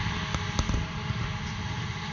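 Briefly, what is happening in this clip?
Low, steady vehicle rumble mixed with wind noise, fading gradually.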